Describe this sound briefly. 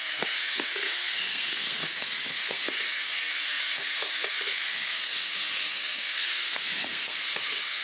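Angle grinder grinding a steel knife blade: a steady high hiss of the disc on the steel over the motor's whine, whose pitch wavers slightly as the grinder is pressed into the work.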